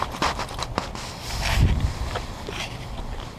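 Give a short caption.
Footsteps and movement on a concrete driveway as a golden retriever and its walker set off.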